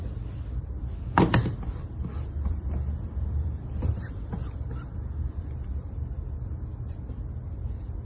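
Handling sounds of cloth and tools on a tailor's wooden cutting table: a sharp double knock about one and a half seconds in, and a few fainter knocks and ticks later, over a steady low hum.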